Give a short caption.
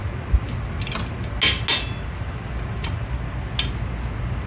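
Click-type torque wrench breaking over on the camshaft cap bolts of a Kawasaki KFX 400 cylinder head.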